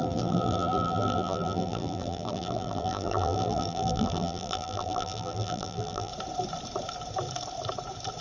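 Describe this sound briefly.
Underwater sound through a diving camera's housing.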